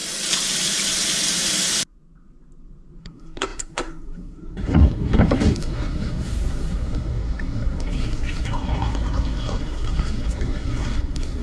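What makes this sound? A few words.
coffee maker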